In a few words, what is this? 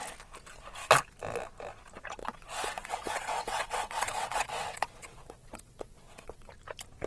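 boba drink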